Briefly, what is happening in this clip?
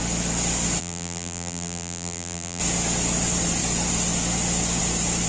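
ABJZ40C concrete mixer pump running steadily while its drum turns and mixes a load: a constant machine drone with a high hiss over it.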